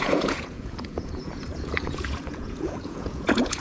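Pond water sloshing and splashing as a landing net is dipped and swept through it beside a hooked brown trout, with a burst of splashing at the start and another just before the end.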